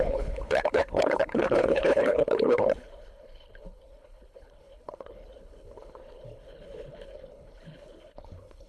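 Loud splashing and bubbling around an underwater action camera as a snorkeler in a life vest thrashes under the surface. About two and a half seconds in it cuts off abruptly to a quiet, muffled underwater background with a faint steady hum and a few soft clicks.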